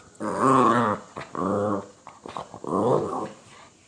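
Small terrier-type dog making three long, wavering growl-like vocalizations in a row: the excited grumbling 'talking' of a wound-up dog.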